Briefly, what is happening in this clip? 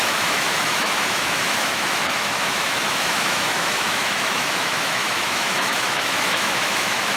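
Fast, choppy river water rushing, a steady, even hiss.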